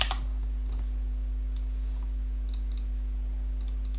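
A few scattered computer keyboard keystrokes and mouse clicks, a short cluster at the start and then single clicks about every second, over a steady low hum.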